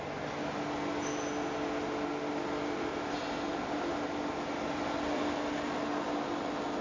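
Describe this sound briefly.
Foam splitting machine running steadily as it slices memory foam into thin sheets: an even mechanical whir with a steady hum.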